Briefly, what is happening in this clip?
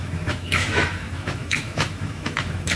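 Close-up mouth sounds of someone eating kimchi ramen.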